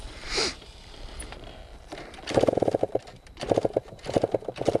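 Yamaha DT 125 two-stroke single being cranked over and coughing in several short bursts of rapid pulses without catching, starting about two and a half seconds in. The riders suspect the tank is out of fuel.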